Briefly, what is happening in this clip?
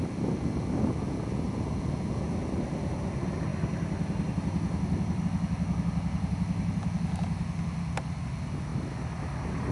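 Twin radial engines of a Lockheed Lodestar running as the plane rolls along the runway.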